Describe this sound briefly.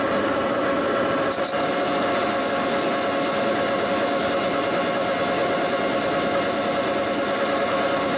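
40-inch swing lathe running with a steady note, boring a bore with a half-inch boring bar on a light finishing cut.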